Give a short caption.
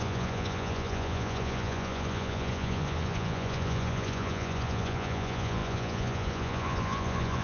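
Water splashing steadily down a small stacked-rock waterfall into a shallow stream.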